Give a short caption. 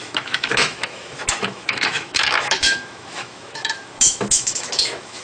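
Plastic Lego bricks clicking and rattling as they are handled and pressed onto a baseplate.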